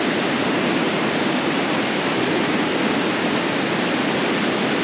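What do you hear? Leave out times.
River in flood rushing steadily, a continuous, even roar of water.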